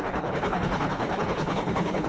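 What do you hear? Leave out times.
GWR 57xx-class pannier tank steam locomotive No. 7714 running on the line.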